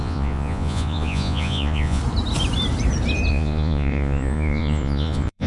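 Small birds singing: a scatter of quick chirps and short whistles between about a half and four and a half seconds in, over a steady low rumble of wind on the microphone. The sound drops out for an instant near the end.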